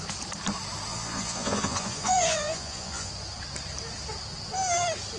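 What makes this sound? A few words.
monkey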